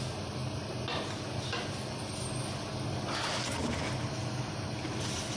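Raw chicken pieces tipped from a plastic colander into a steel karahi of blended masala, a soft wet slide and thud about three and a half seconds in. Two light clicks come before it, over a steady low hum.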